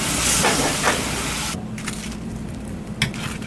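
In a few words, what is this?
boiling sauce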